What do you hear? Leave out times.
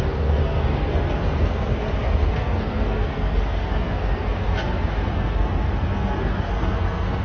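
Diesel locomotive running light, its engine rumble fading steadily as it moves away.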